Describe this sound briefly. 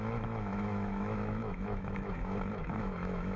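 An engine running steadily, its pitch drifting slightly up and down.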